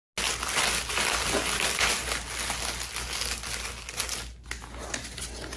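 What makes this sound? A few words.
plastic bag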